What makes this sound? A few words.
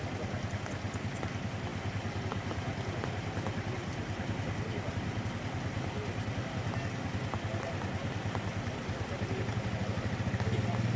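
truck engine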